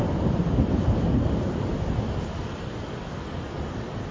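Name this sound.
thunder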